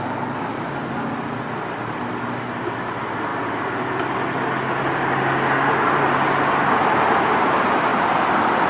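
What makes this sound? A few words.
vehicle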